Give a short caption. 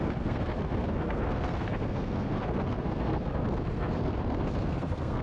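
Royal Enfield Meteor 350's single-cylinder engine running at a steady cruise, heard under heavy wind buffeting the microphone at road speed.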